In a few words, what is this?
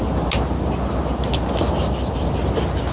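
background noise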